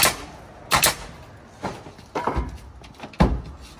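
Pneumatic nail gun firing nails into wooden wall boards: sharp shots about a second apart, the first two the loudest.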